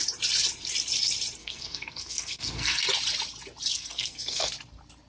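Hot meat stock (yakhni) being poured in a stream into a metal pot of fried beef and masala, splashing unevenly as it lands, with a dull bump about two and a half seconds in.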